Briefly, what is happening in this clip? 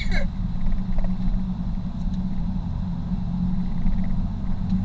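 Steady low rumble of a car driving, heard from inside the cabin.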